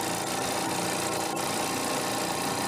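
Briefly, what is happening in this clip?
Small vintage outboard motor running steadily, pushing a small boat along.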